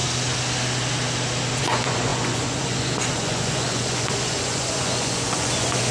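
A tennis racket strikes the ball on a serve with one sharp pop about one and a half seconds in, followed by a few fainter knocks of the ball landing and bouncing, over a steady low hum.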